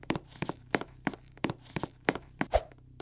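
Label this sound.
clicks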